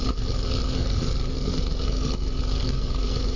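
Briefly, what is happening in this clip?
Inflatable hovercraft running under way over snow: engine and fan give a loud, steady drone at an even pitch.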